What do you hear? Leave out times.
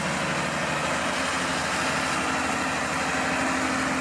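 New Holland TM140 tractor's diesel engine running steadily at working revs, driving a Shelbourne hedge cutter as it trims along a roadside hedge.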